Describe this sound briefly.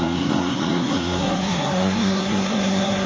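Large RC aerobatic model plane's engine and propeller running on the ground.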